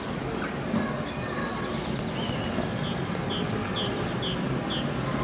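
Low rumble and occasional knocks of a double-deck electric tram running slowly towards the listener on street track. About halfway through, a bird calls a quick run of five short chirps.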